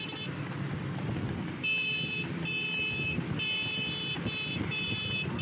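Vehicle running along the road with engine and road rumble, and a high-pitched horn blaring in a rapid string of short blasts, about one and a half a second, starting about two seconds in after one brief blast at the start.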